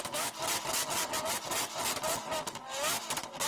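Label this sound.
sports car engine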